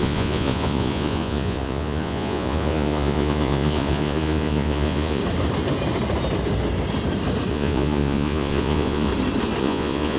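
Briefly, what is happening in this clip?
Freight train cars (coal hoppers, tank cars and autoracks) rolling steadily past, a continuous rumble with wheels clacking over the rail joints and a few brief high-pitched squeaks.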